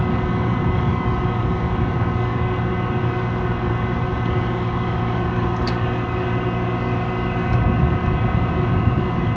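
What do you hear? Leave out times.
Military vehicle's engine running steadily, heard from aboard.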